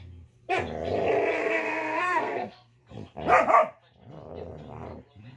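Two dogs play-fighting: drawn-out growls with a wavering pitch and a sharp bark about three seconds in, followed by a lower, quieter growl.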